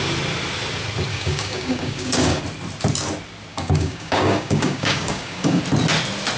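Wooden crate lid being pried open with a hand tool: a run of sharp knocks and cracks of wood, the two loudest about two and a half and four and a half seconds in.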